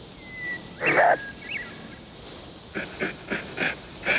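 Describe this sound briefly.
Wild outdoor ambience: insects chirp in a steady high pulse.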